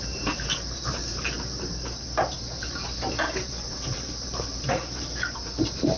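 Eating by hand: fingers working rice on a steel plate, with chewing and mouth clicks heard as scattered faint clicks and taps, a few louder ones near the end. A steady high-pitched hiss runs underneath.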